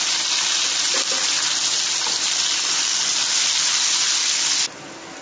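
Shallots, dry red chillies and curry leaves sizzling in hot coconut oil in a kadai: the steady high hiss of a tempering being fried. The hiss drops off abruptly near the end.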